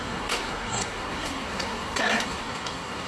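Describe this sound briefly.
Scattered metal clinks and knocks as a post-mounted crane is readied by hand, its steel handle and fittings clanking against it, with footsteps on paving.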